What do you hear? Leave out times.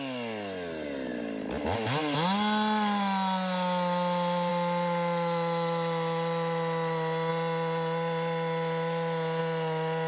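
Ported Husqvarna 51 two-stroke chainsaw with a hand-filed .325 chain cutting through soft pine, holding high revs steadily through two long cuts with a brief dip in revs between them.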